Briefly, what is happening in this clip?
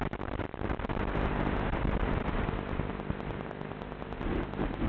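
Racing quadcopter's brushless motors and propellers buzzing steadily over a hiss, dropping briefly a few times as the throttle eases.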